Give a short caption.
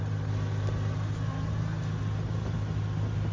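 Kubota DC70 combine harvester's diesel engine running steadily as the machine crawls forward on its tracks.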